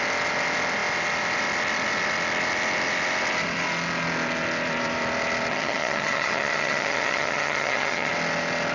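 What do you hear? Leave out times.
BMW R nineT's air/oil-cooled boxer twin running at cruising speed. Its pitch dips and recovers a few times as the throttle changes, over steady road and wind noise.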